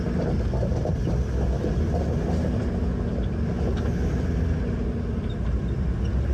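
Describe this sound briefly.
Car engine and road noise heard from inside the cabin: a steady low rumble, with the engine's pitch slowly rising and falling as it works up and down the road.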